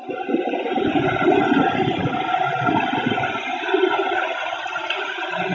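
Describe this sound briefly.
Steady low background noise with a faint hum, with no clicks or distinct events.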